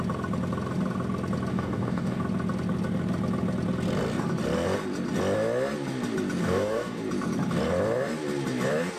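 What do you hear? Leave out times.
Suzuki GT185 two-stroke twin engine running steadily.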